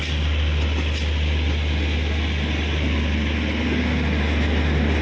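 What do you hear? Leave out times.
Intercity passenger train passing close by.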